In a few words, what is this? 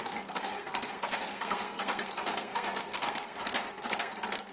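hammer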